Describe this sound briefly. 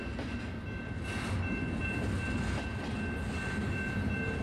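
Double-stack intermodal freight train rolling past close by: a steady rumble and rattle of the well cars over the rails, with a continuous high-pitched squeal and a few short bursts of hiss.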